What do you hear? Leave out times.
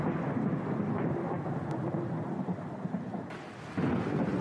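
Thunderstorm: thunder rumbling over rain.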